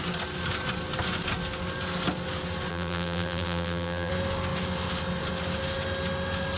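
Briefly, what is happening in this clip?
Tractor-mounted flail hedge cutter chopping an overgrown hedge: the flail head smashing and splintering branches over the steady running of the Case Puma tractor.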